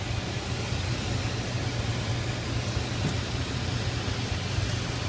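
McQuay rooftop air handler's fan motor running steadily with a low hum, the unit in recirculation mode with no heat firing. A faint click a little past the middle.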